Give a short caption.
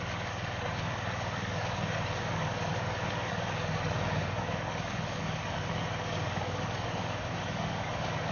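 Kummucit KM840/14 ride-on meadow mower running steadily while its front cutter cuts through tall grass.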